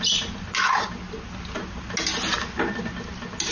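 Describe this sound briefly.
A metal spoon scraping and clinking against a frying pan as chunks of pork and carrot in tomato sauce are stirred, in irregular strokes that come often for the first two-thirds and only now and then after. Underneath, a faint steady sizzle of the sauce cooking.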